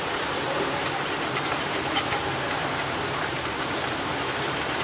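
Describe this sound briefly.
Pumpkin vadas deep-frying in hot oil in a kadhai: a steady sizzle with fine crackling.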